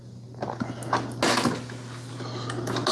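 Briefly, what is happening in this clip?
Lids of Keurig K-Supreme pod coffee brewers pressed shut over K-Cups.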